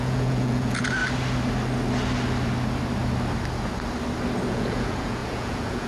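A steady low hum over outdoor background noise, with two short clicking rattles, one about a second in and one near the end.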